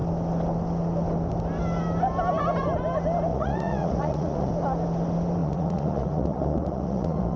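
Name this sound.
motorboat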